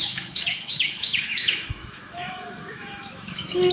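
A bird calling: a run of short, sharp notes, each sliding downward, about three a second, which pauses and starts again near the end, where a person's voice also begins.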